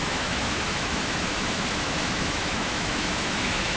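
Steady, even hiss of background noise with no other sound standing out.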